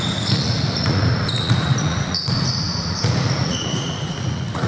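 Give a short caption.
Basketball game on a hardwood court: sneakers squeaking again and again on the floor and the ball bouncing, echoing in a large gym.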